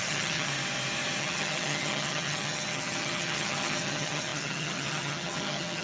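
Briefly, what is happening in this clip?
132 kW variable-frequency permanent-magnet screw air compressor running loaded at full speed.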